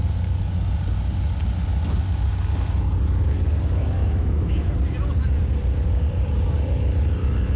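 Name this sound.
race car engine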